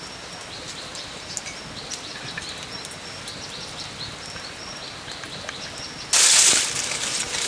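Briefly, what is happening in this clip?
Open wood fire crackling with scattered small pops under a spit-roasted chicken, with faint high chirping in the background.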